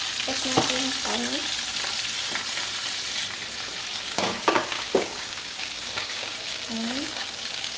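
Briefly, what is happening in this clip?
Boiled lamb pieces frying in hot oil in a stainless steel pot.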